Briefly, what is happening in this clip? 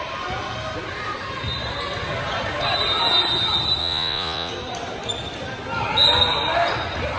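Basketball dribbling on a hardwood gym floor, with voices echoing in a large hall. A thin high tone sounds a few times.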